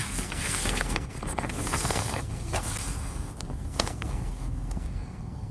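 Paper rustling as a page of a printed question paper is turned over, for about three seconds, followed by a couple of light clicks.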